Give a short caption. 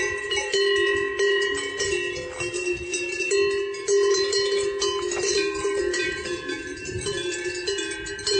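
Neck bells on several grazing cows clanking in an uneven, unbroken jangle, their ringing tones overlapping.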